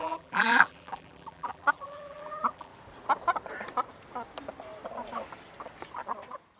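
Hens clucking close by in a string of short calls, with one loud squawk about half a second in; the sound cuts off just before the end.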